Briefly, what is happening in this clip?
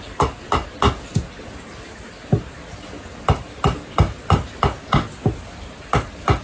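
Hatchet blade chopping into a wooden cup blank on a stump chopping block.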